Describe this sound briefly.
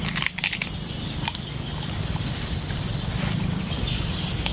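Steady high-pitched drone of insects in riverside ambience.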